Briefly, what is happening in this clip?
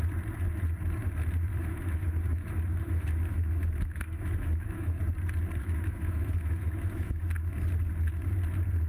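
Steady, loud, low rumble of road vibration and wind picked up by a seat-post-mounted GoPro camera in its housing on a moving bicycle, with a few light clicks from the mount over bumps.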